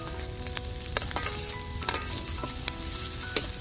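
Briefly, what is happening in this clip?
Sliced onions sizzling as they fry in hot oil in a large metal pan over a wood fire, with the clicks of a metal spatula stirring against the pan.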